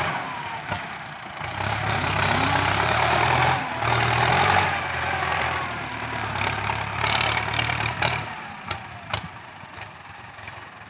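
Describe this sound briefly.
Ford 6640 tractor's diesel engine running under load as the tractor pushes and levels soil with its front blade, the engine note rising and falling with the work.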